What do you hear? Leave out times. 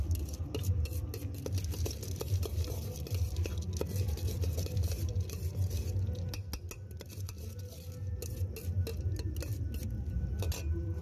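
A steel spoon stirring bhel (puffed-rice mix) in a steel bowl: quick metal-on-metal clinks and scrapes, over a steady low hum.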